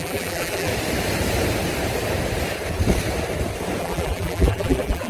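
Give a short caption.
Sea waves washing and breaking against the boulders of a rock jetty, with wind buffeting the microphone in gusts.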